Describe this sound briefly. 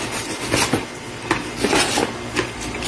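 Plastic wrap and cardboard packaging rustling and crinkling as boxes are handled.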